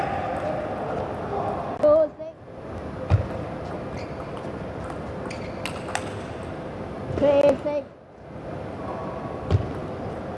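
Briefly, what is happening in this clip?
Table tennis rallies: the plastic ball clicking sharply off the table and the players' rubber bats, in a large hall with a steady background hum.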